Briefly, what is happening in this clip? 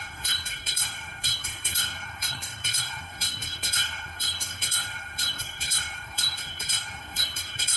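The classic mechanical warning bell of an AŽD 71 level crossing rings in a steady, even rhythm of strokes while the warning is active.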